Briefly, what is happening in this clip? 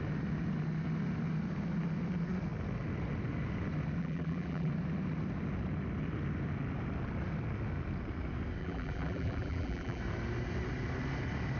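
Onboard sound of a sport motorcycle engine running at steady mid revs, its drone holding near one pitch and easing off and picking up again several times through the bends. Heavy wind rush on the microphone runs under it.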